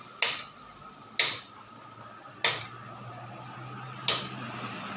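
Sharp metallic clinks, five of them spaced about a second apart, over a steady low hum.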